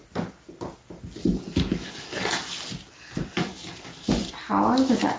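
Wooden stir stick scraping and knocking against the sides and bottom of a plastic mixing cup as two-part epoxy resin is stirred: a run of light, irregular clicks and scrapes. A voice speaks briefly near the end.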